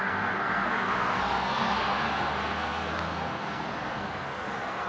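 Cars passing close by on a road: a steady rush of tyre noise with a low engine hum that fades out about three and a half seconds in.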